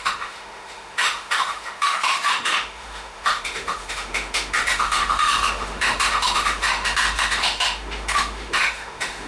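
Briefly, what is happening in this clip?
Irregular light clicks, taps and scrapes of a clear plastic cup and fingers against a stainless steel saucepan as a thick cream is scraped out of the cup into the pan.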